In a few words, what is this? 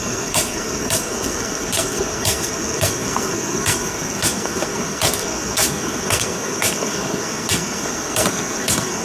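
knocking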